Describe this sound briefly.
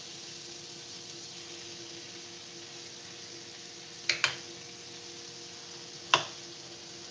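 Sliced beef kielbasa with red pepper and shallot sizzling in a frying pan.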